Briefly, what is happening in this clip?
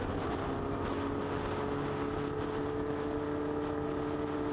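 Sport motorcycle engine running at road speed under heavy wind rush. Its note holds steady.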